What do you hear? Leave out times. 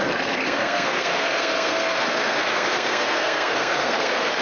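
Audience applauding.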